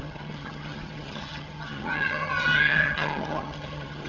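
Indistinct children's voices in a large hall, with one high child's voice calling out loudly about two seconds in.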